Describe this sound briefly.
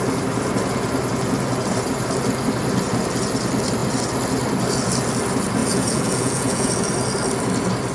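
Small metal lathe running steadily while a twist drill in the tailstock bores into a spinning steel workpiece, with the motor and drive humming in a few steady low tones.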